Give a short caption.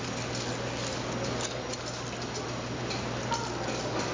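Busy market food-stall ambience: a steady hum under a dense wash of noise, with scattered small clicks and clinks.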